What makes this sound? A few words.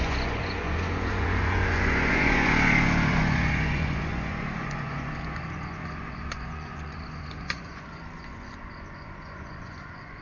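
vehicle engine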